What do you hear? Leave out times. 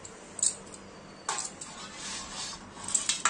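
Betel leaves being handled and laid on a steel plate: scattered light rustles and clicks against the metal.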